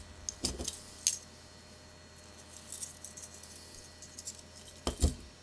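Metal clinks and knocks of a Leatherman Signal multitool being handled and moved on a board: a cluster of clinks about a second in, and a louder double knock about five seconds in.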